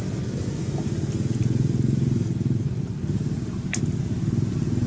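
Steady low rumble of an engine running, with a single sharp click about four seconds in.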